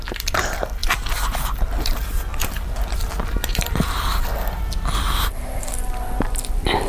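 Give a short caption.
Close-miked eating of snail curry with rice: chewing and mouth smacks with many sharp, irregular clicks and crunches.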